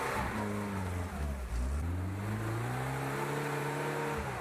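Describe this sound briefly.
A lifted off-road 4x4 on mud tyres, its engine revving up and falling back again and again as it works through a deep muddy rut.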